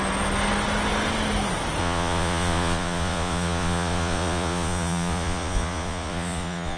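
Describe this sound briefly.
Seat Leon Cupra R's turbocharged four-cylinder engine pulling hard on track, its pitch climbing, over heavy wind and road noise.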